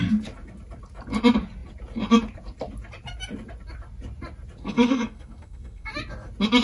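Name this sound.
goat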